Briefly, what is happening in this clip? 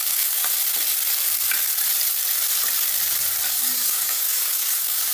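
Onions, green chillies and curry leaves sizzling in hot oil in a kadai, stirred with a spatula that clicks and scrapes against the pan.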